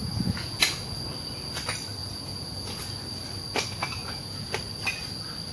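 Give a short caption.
Insects droning steadily in a high, unbroken tone, with a few sharp clicks or taps now and then over it.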